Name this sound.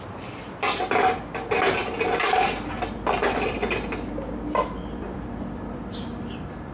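dishes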